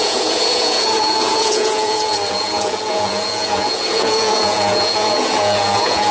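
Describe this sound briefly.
Bissell PowerForce Helix bagless upright vacuum running on a tile floor: a steady motor whine with a high whistle, its pitch wavering slightly.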